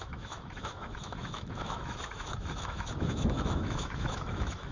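Quick running footsteps on a dirt and grass path, with loose gear and a rifle rattling at each stride. A low wind rumble on the microphone swells about three seconds in.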